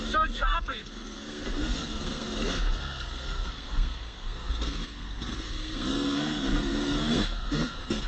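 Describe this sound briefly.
Yamaha YZ250X 250cc two-stroke single-cylinder dirt bike engine under way, its pitch climbing and dropping back again and again as the rider accelerates and shifts, with a steady wind rumble on the microphone.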